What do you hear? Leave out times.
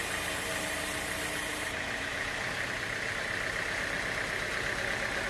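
Band sawmill running with its blade cutting lengthwise through a large teak slab, a steady mechanical drone with the hiss of the cut.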